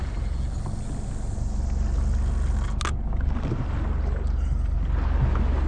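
Boat engine droning steadily at trolling speed under a wash of wind and water noise, with one short sharp click about two and a half seconds in.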